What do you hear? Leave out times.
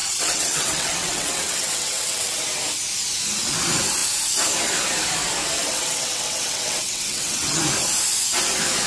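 Carpet extraction wand spraying and sucking water from berber carpet as a steady hiss.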